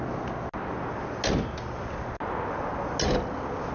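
Pickup-truck hoods being slammed shut: two sharp thumps, one about one and a half seconds in and one a little after three seconds, over steady background noise.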